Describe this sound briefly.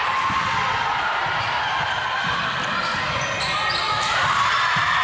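Indoor volleyball rally: the ball being struck and players' footsteps thudding on a hardwood gym floor, over a murmur of players' and spectators' voices echoing in the large hall.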